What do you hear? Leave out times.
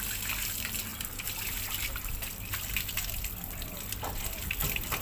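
Water running from a garden hose, spraying onto a golden retriever's wet coat and splashing onto concrete, with a steady hiss.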